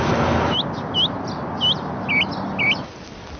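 A small bird chirping: five short, sharp chirps in quick succession, starting about half a second in and spread over about two seconds.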